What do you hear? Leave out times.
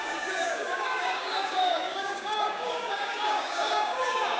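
Indistinct chatter of many voices, several people talking at once in the background, with no single voice standing out.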